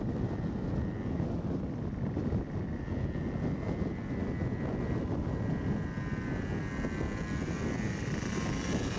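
Steady drone of a moped's small engine under heavy wind rumble on the microphone, riding along at a constant speed.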